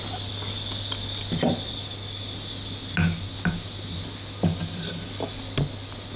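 Wooden spoon clinking and scraping against a stoneware plate while eating curry: a handful of soft, scattered clicks over a steady high-pitched hum.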